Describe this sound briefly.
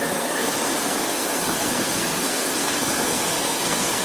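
Plasma torch of a CNC plasma cutting machine cutting through a metal plate: a steady hiss from the arc and gas jet.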